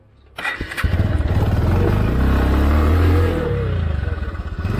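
Motorcycle engine starting about half a second in, then revved, its pitch rising and falling and climbing again near the end.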